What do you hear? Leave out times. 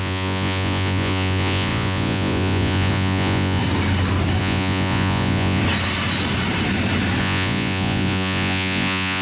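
Norfolk Southern freight train passing, led by several diesel-electric locomotives: a steady low engine drone over the rumble of wheels on rail.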